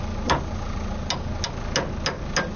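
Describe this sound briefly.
Tracked vehicle's engine idling steadily, with about a dozen irregular sharp metallic clanks of a hammer striking the track.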